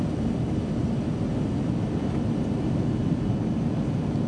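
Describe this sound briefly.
Airliner cabin during the takeoff roll and liftoff: the jet engines at takeoff power make a loud, steady rumble that holds unbroken throughout.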